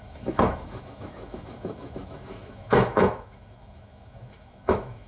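Glass baking dish full of semolina batter knocked down on a wooden countertop to level the batter: one sharp knock, two in quick succession about two seconds later, and one more near the end.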